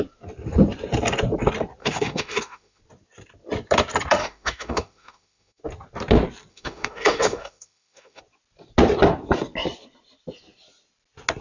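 Plastic golf cart body panel being handled and pressed down into place: scattered knocks, taps and light clatter in several short bursts with pauses between.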